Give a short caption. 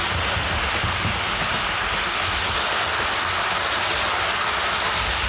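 Roco model freight train rolling past close by on its track: a steady rolling, rushing noise from the locomotive and the wagons' wheels.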